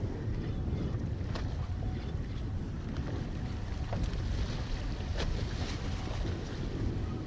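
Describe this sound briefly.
Wind buffeting the microphone on a boat at sea, over a steady low rumble of water against the hull, with a few short clicks or splashes.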